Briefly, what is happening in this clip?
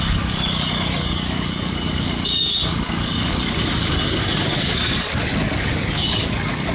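Motorcycle engine running steadily while it tows a broken-down motorcycle on a rope, heard from the towed bike along with road noise. Brief high-pitched sounds come and go several times.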